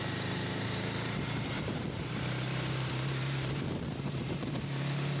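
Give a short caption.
BMW F650GS motorcycle engine running steadily while riding, its note dipping and picking up again a few times, over constant wind and road noise.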